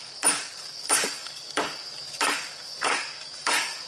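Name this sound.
knocking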